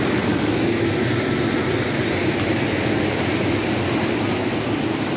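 A stream rushing steadily, an even hiss of flowing water with no breaks.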